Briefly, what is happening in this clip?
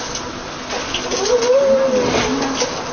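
Dry brushwood twigs crackling lightly as they are handled and stripped by hand.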